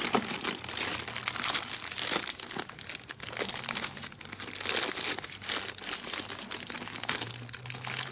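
Black plastic courier mailer bag crinkling and crackling as hands pull it open around the folded fabric inside, a steady run of sharp crackles throughout.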